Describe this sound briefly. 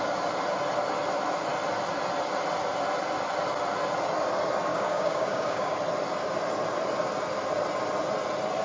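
Bernzomatic TS8000 hand torch flame burning steadily as it heats the frame rail.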